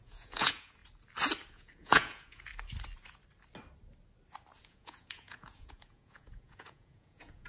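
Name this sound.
clay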